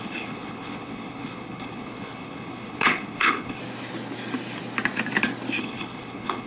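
3D-printed plastic filter holder clicking and knocking as it is handled and fitted onto a DSLR lens: two sharp clicks a little before halfway, a quick run of lighter clicks about two seconds later, and one more near the end.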